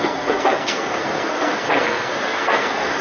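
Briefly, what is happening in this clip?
Passenger train coach rolling slowly into a station, heard from its open doorway: a steady running rumble with irregular sharp clacks of the wheels over rail joints.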